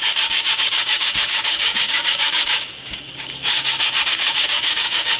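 80-grit sandpaper rubbed by hand along a carbon-fibre paddle shaft in quick back-and-forth strokes, about eight or nine a second, blending out the ridges on a fresh composite patch. The strokes stop briefly about two and a half seconds in, then carry on.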